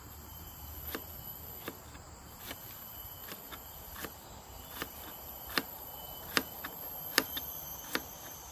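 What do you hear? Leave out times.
Knife chopping on a cutting board.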